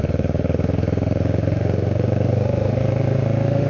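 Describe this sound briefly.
Kawasaki Ninja 650R parallel-twin engine heard from the rider's seat as the bike pulls away.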